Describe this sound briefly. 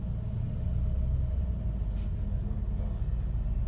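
MAN Lion's City city bus heard from inside while driving.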